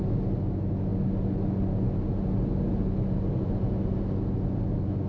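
Cessna 208B Caravan's Pratt & Whitney PT6 turboprop and propeller running at high power in flight, heard inside the cockpit as a steady low drone.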